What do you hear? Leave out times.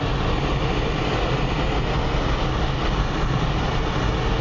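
Steady loud rush of airflow in a glider's cockpit in flight.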